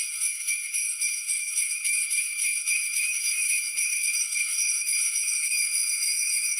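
Sleigh bells jingling, shaken quickly and evenly at about five shakes a second with a bright, steady ring.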